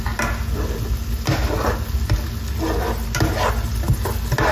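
Black plastic slotted spoon knocking and scraping against a stainless steel frying pan while green beans are stirred: about six sharp, irregular clicks.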